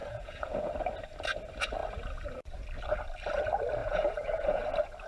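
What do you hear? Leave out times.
Muffled underwater sound in a swimming pool: water sloshing and bubbling over a steady hum, with swelling surges and a few sharp clicks as a dog dives and paddles.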